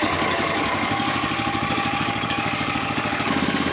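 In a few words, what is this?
sawmill engine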